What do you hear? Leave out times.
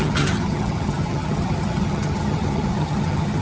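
A steady low hum.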